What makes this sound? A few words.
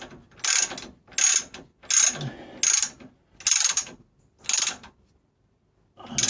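ratchet wrench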